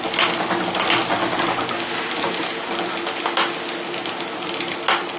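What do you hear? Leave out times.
Steady low hum of a string-wave toy's small motor, with about eight sharp clicks scattered through, several of them in close pairs.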